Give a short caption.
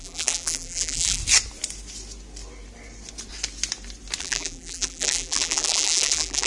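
Wire whisk beating a liquid egg, sugar and yogurt cake batter in a glass bowl.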